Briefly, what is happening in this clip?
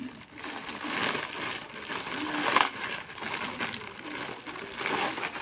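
White plastic packaging bag crinkling and rustling as it is pulled and twisted by hand while being worked open, with irregular crackles.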